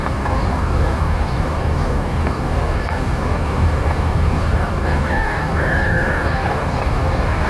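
Short high chirps from a small animal, repeating about twice a second, over a steady low rumble; a single longer call drops slightly in pitch near the middle.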